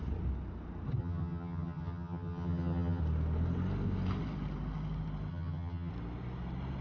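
A door shuts with a sharp knock about a second in. Just over two seconds in, a Mercedes-Benz Vito diesel van's engine starts and runs steadily as the van pulls away.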